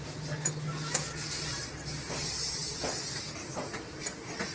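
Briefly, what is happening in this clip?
Steady hiss of a high-pressure water jet washing a heavy truck.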